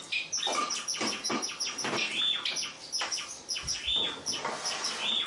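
Male Java sparrow singing: a quick, irregular run of short clicks and high chirps, with a few longer ringing notes mixed in.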